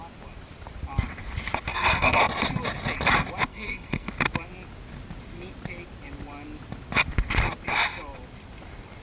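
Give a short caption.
Handling noise from a GoPro camera being moved and turned around.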